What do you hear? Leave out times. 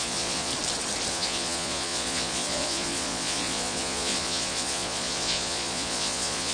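Steady rain falling: an even, constant hiss with many scattered, sharper drop ticks.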